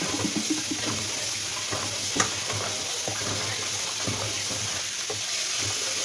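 Kitchen tap running into a plastic bowl of cubed watermelon rind while hands rub and swish the pieces in the water, rinsing off baking soda, with small knocks of the pieces and a sharper click about two seconds in.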